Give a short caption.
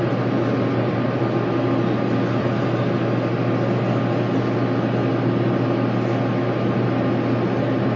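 A steady low mechanical hum with a hiss over it, unchanging throughout, heard indoors behind glass.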